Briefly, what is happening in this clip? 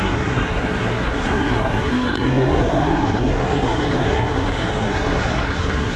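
Kawasaki ZX-10R inline-four running through an Austin Racing exhaust while riding.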